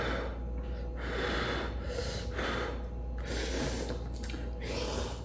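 Ramen noodles being slurped: about five noisy, airy slurps roughly a second apart.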